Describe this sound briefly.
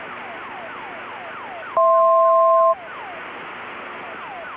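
Practice emergency locator transmitter (ELT) signal heard over the aircraft radio.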